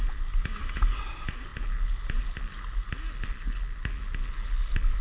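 Water noise around a stand-up paddleboard on calm sea, with a steady low rumble on the microphone and light ticks about two or three times a second.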